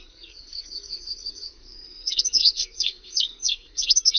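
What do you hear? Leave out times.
European goldfinch singing.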